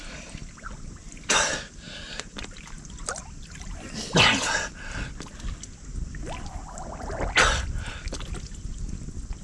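Water sloshing and splashing, with three louder splashes about three seconds apart over a steady low rumble.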